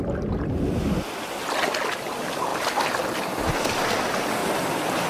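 Sea water splashing and churning at the surface as dolphins break through, over a steady rush of open-water noise. A low rumble under it cuts off about a second in.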